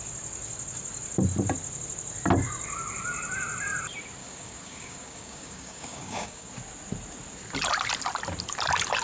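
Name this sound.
pestle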